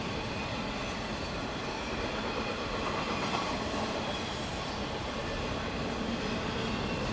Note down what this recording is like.
Castlewood State Park. Recording from about 60 feet (18 meters) away of two freight trains crossing bridge over road. A train first passes from West to East followed almost immediately by one going the other direction.